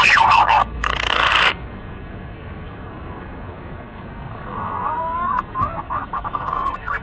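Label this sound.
green pigeon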